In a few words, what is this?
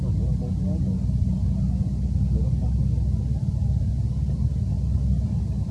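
background rumble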